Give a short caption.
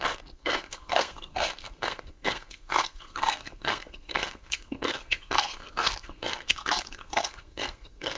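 Close-miked chewing of a mouthful of flying fish roe (tobiko).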